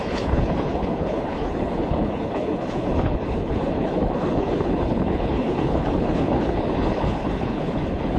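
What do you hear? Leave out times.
Passenger train running along the track, heard from aboard: a steady rumble of wheels on rails.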